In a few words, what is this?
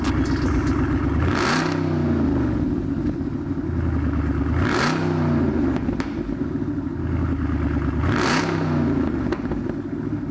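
car exhaust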